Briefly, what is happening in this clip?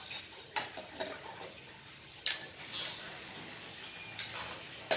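A metal spoon clinking and scraping against a small glass bowl while an ingredient is scooped out, in a string of short, irregularly spaced clinks.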